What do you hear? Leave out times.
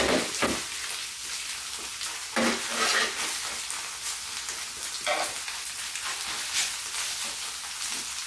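Ramen noodles and pajeon sizzling on an electric griddle while they are stirred with wooden chopsticks: a steady frying hiss with scattered clicks and scrapes of utensils on the pan.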